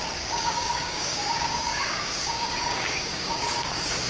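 Insects droning steadily in a high pitch, with a fainter lower tone that breaks off and starts again.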